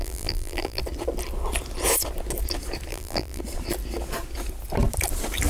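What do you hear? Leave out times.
Close-miked biting and chewing of a Burger King Whopper Jr. burger: a steady run of wet mouth clicks and soft crunches.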